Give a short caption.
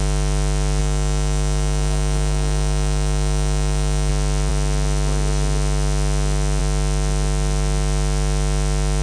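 Steady electrical mains hum, a low buzz with a stack of overtones that does not change.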